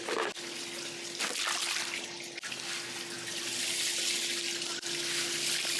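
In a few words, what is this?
pouring granules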